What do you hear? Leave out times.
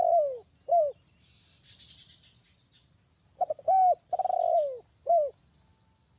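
Spotted dove cooing.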